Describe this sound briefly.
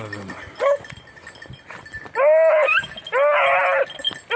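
Beagles giving tongue on a hare's scent trail.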